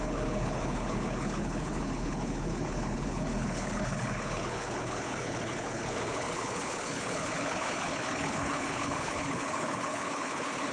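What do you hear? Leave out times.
Case Maxxum MX170 tractor's Cummins diesel engine idling steadily. It is heard first from inside the cab.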